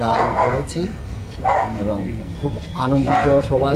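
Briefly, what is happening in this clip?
A man talking in Bengali, in short phrases with pauses between them.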